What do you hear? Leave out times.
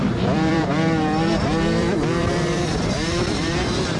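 Small two-stroke youth motocross bike engine being ridden hard on a dirt track. The pitch climbs and drops again and again as the throttle is opened and shut through shifts, corners and jumps.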